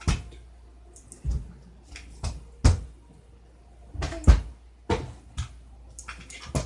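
About a dozen irregular thuds and knocks, uneven in spacing and strength, with the loudest about four seconds in, made by a person moving about in a small room.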